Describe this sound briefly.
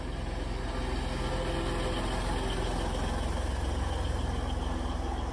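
A TransPennine Express Class 185 diesel multiple unit pulling into the platform.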